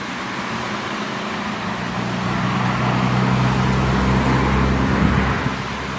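A car engine passing by, a low hum that grows over a few seconds and fades near the end, over a steady rush of wind on the microphone.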